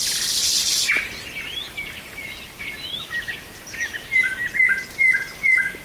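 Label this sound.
songbird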